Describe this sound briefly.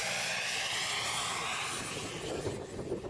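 Turbine-powered scale model Bell helicopter flying past.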